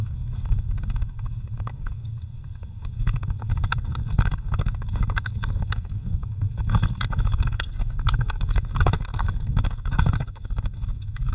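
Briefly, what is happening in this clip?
Vehicle driving slowly over a dirt forest road, heard from inside the cab: a steady low engine and tyre rumble with frequent short knocks and rattles from the rough surface.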